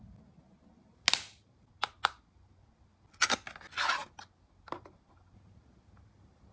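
A small cardboard skincare box being opened and a plastic bottle slid out of it: a few sharp snaps and scrapes of card, with a longer scraping slide about four seconds in.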